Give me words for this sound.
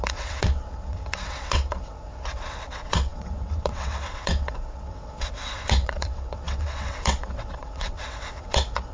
Sound effects > Objects / House appliances
MECHMisc-Blue Snowball Microphone, CU Pencil Sharpener, Mechanical, Switch Pencil Holes Nicholas Judy TDC
A mechanical pencil sharpener switching pencil holes.